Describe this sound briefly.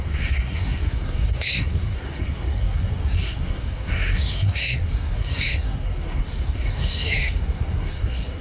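Common starlings calling: a busy, continuous run of short chattering calls, with a few sharp clicks, over a steady low rumble.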